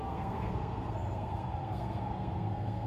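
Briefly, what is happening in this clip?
SMRT Kawasaki C151 metro train running.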